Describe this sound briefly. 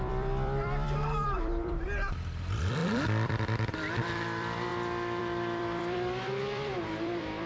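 Porsche 911 GT3 RS's naturally aspirated 4.0-litre flat-six at high revs under hard acceleration.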